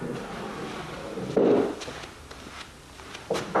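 A single sharp knock about one and a half seconds in, over quiet room noise.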